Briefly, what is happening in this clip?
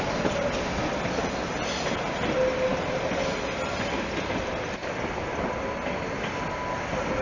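ČKD Tatra tramcars running through a curve on the tracks: a steady rolling rumble with sharp clicks of the wheels over rail joints and a thin wheel squeal that comes and goes.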